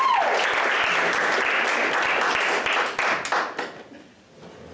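Audience applauding, many hands clapping at once, dying away about three and a half to four seconds in.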